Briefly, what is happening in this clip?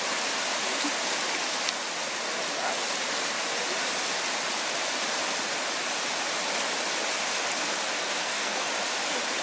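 A shallow, rocky river rushing over stones in small rapids, a steady rush of water.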